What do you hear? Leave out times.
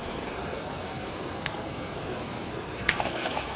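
Steady high insect chorus, with short water splashes now and then.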